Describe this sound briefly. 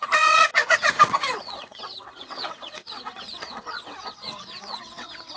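A flock of chickens clucking and calling while feeding.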